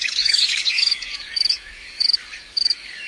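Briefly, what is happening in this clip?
Nature ambience: a cricket chirping in an even, steady rhythm while several birds sing with varied chirps and trills.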